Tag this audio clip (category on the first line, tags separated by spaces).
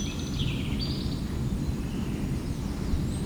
Soundscapes > Nature
soundscape weather-data raspberry-pi modified-soundscape data-to-sound nature field-recording natural-soundscape artistic-intervention phenological-recording alice-holt-forest sound-installation Dendrophone